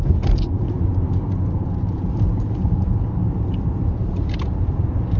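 Low, steady rumble of a car heard from inside its cabin, with a few faint clicks.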